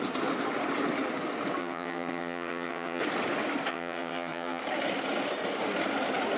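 A loaded hand cart rolling over a gravel path, with a steady rumble and crackle of its wheels on the gravel.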